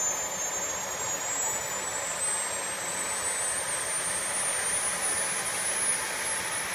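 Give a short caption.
Small turbojet engine spooling up: a high whine climbing steadily in pitch over a rushing noise that grows louder.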